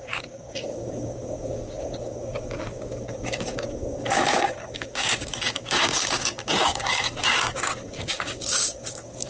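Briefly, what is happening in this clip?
Glossy slime squeezed and kneaded by hand, giving off irregular sticky clicks and pops.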